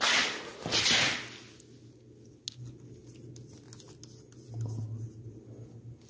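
Rustling and scuffing handling noise, about two swishes a second, that dies away about one and a half seconds in. Then faint clicks and rubbing as a chrome valve-stem cap is screwed onto a car tire's valve, over a low steady hum.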